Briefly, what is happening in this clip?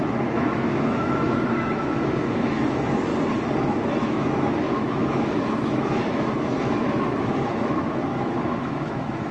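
Double-deck electric passenger train rolling across a stone arched viaduct.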